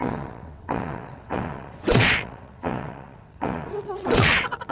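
Steady pounding from manual work: heavy thuds about every two-thirds of a second, each with a short ring, with two louder, sharper strikes about two seconds and four seconds in.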